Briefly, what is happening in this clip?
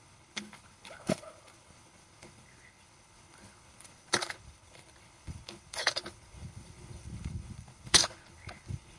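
Cant hook's steel hook biting into an oak log and the log knocking against wood as it is levered and rolled: a series of sharp knocks at irregular intervals.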